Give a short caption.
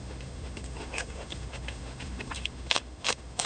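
Close-miked eating sounds: a person biting and chewing grilled chicken, with wet mouth clicks and smacks.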